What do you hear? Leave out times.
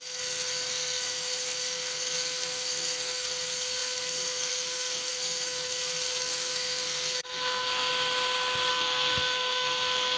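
CNC engraving machine's high-speed spindle running while a fine cutter mills a pattern into a metal die plate: a steady whine over a hiss of cutting.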